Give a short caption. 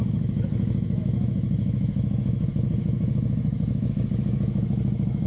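An engine running steadily at a constant low speed, an even low drone with a fast regular pulse.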